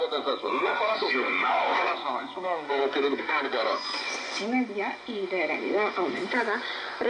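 Speech from a shortwave AM broadcast station playing through a communications receiver, with a light hiss of radio noise behind it. Near the end the receiver is retuned off 11780 kHz, and the speech carries on, with a faint rising tone and a brief click as the tuning changes.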